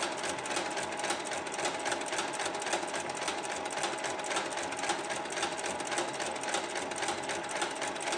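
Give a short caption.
Hightex industrial zigzag sewing machine running steadily at speed while sewing rope onto netting, a rapid, even clatter of needle strokes over a steady motor hum.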